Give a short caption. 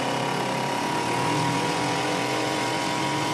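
1969 Eska Golden Jet 3.5 hp two-stroke outboard motor running under way at low throttle.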